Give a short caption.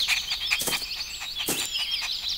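Birdsong ambience: many small birds chirping and trilling in quick high notes, with a few short clicks scattered through.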